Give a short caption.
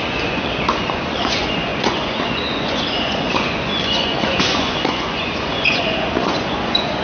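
Tennis ball being struck with rackets and bouncing on the court during a rally.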